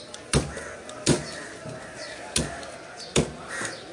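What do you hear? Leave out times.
A large curved knife chopping through a fish head onto a stone slab.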